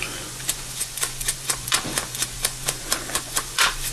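Stiff-bristled dry-brush stroked back and forth over the raised edges of a small painted piece, giving a run of light, irregular ticks, with one sharper tick near the end.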